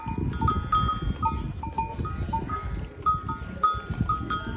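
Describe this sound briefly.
Metal neck bells on camels clanking in quick irregular runs as the animals move their heads, ringing at two pitches, one a little higher than the other. Low rumbling noise comes and goes underneath.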